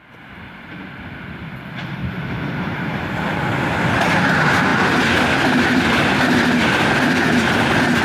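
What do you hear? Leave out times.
Electric-locomotive-hauled trains running through the station.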